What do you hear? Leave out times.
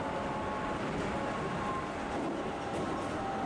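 Keisei 3700-series commuter train heard from inside the car: steady running noise of wheels on rail. Over it.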